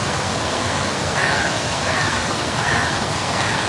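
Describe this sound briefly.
A crow cawing faintly.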